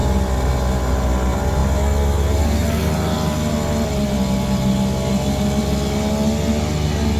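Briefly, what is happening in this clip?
Tanaka 175 two-stroke outboard motor running in a barrel of water, its propeller churning the water.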